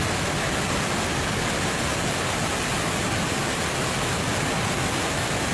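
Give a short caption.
Flood-swollen, muddy waterfall pouring down onto a road at close range: a loud, steady, unbroken rush of water.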